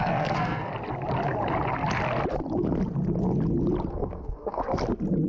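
A breaking artificial wave on a water-park rapids river crashing over a rider in a tube, rushing and splashing water. After about two and a half seconds the sound goes muffled as it is heard from under the water: rumbling and gurgling turbulence, with a short sharp splash near the end.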